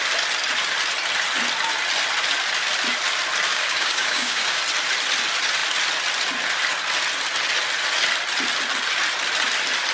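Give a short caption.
Many marbles rolling and clattering through a large clear-plastic marble run's tubes, spiral funnels and curved tracks: a steady, dense rattle of many small clicks.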